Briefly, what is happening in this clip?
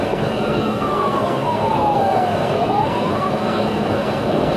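Police siren in wail mode.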